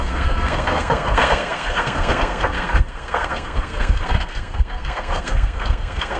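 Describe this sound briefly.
Dump truck tipping a load of broken rock: rocks clattering and rumbling as they slide out of the rising bed, over the truck's engine. Heavy wind buffets the microphone throughout.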